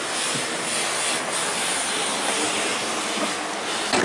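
Steady hiss of background noise with faint rustling, and no distinct events.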